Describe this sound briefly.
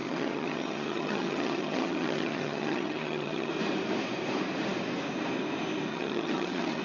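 New York City Subway R160 train with Alstom propulsion pulling into the station and braking to a stop.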